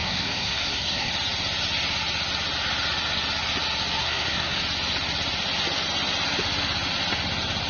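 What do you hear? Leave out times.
Band sawmill running steadily, its blade sawing through sengon wood with a constant low machine hum.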